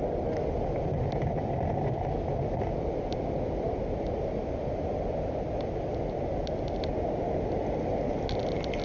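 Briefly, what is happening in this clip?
Steady low rushing outdoor ambience of wind and sea.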